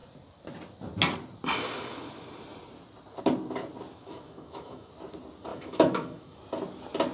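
Knocks and clatter of a clothes dryer's panels being handled and fitted back together, with a sliding scrape about one and a half seconds in and a few sharper knocks later.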